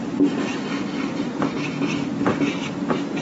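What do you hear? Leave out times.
Whiteboard marker writing on a whiteboard: faint scratchy strokes and light ticks as words are written, over a low steady hum.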